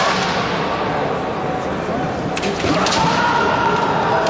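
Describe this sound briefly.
Kendo bout: bamboo shinai cracking sharply against each other and on armour.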